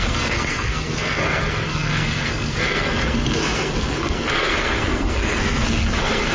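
A YT Capra AL mountain bike's tyres rolling fast over a packed dirt trail, with wind rushing over the chin-mounted camera's microphone. The hiss swells and eases every second or two through the turns, and a few knocks from the bike come in the first second.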